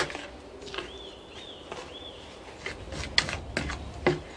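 A metal spoon stirring a wet marinade of oil, chopped onion and spices in a bowl: scattered clinks and scrapes against the bowl, several close together a little past the middle. A bird gives three short arched calls between about one and two seconds in.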